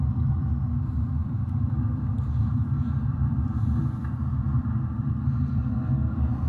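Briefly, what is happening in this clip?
Diesel locomotive sound: a low, heavy engine rumble.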